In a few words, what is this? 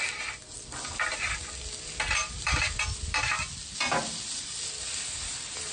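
sizzling food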